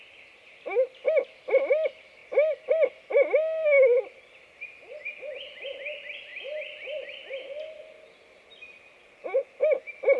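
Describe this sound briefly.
Barred owls calling back and forth with their 'who cooks for you, who cooks for you-all' hoots.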